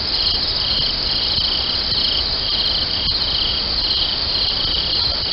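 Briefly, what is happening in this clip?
Night insect chorus of crickets.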